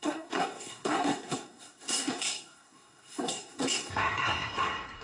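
Square steel tubes clanking and ringing as they are set down and shifted into a rectangular frame on a metal workbench: a string of sharp metal knocks with a short lull near the middle.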